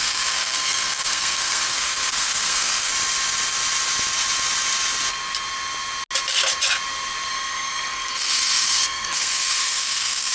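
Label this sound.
MIG welder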